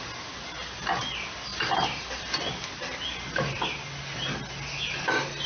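Steel sliding T-handle of a Charles Parker 953-A bench vise being pushed and worked by hand, giving a few separate short metal clicks and clinks spread over several seconds.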